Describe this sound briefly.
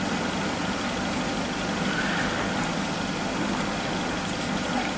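Steady low background hum and hiss.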